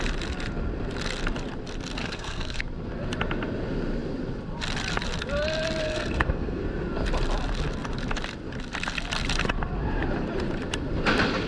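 Wind rushing and buffeting the microphone of a rider on the Black Mamba inverted roller coaster at speed, with the rumble and clatter of the train. There is a short cry from a rider about halfway through.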